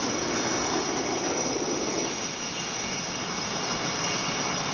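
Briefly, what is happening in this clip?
Carrier jet at full power on catapult launch.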